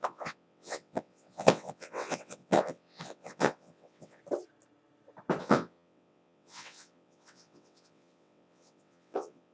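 Cardboard Crayola crayon boxes being picked up and moved by hand: a quick run of knocks, clatters and cardboard scuffs, which thin out after about six seconds to one more knock near the end. A faint steady hum sits underneath.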